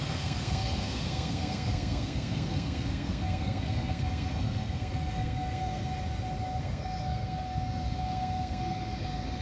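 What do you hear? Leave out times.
Passenger coaches of a Class 47-hauled train rolling past along the platform, wheels running on the rails in a dense rumble.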